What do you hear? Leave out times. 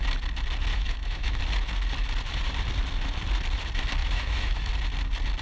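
Motorcycle cruising at a steady road speed: the engine runs evenly under a continuous rush of wind and road noise, with a deep steady rumble and no change in speed or gear.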